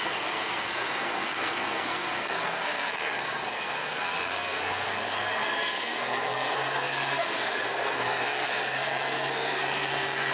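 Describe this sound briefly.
Farm tractor engine working hard under load as it pulls a weight-transfer sled down a tractor-pull track.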